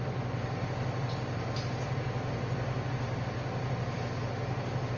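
Steady low hum of running kitchen machinery, with no change in pitch or level.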